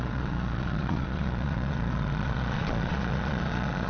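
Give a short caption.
An engine idling steadily throughout.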